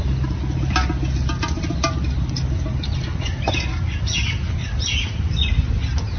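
Birds chirping in the background, several short chirps about two-thirds of the way through, over a steady low rumble with a few sharp clicks.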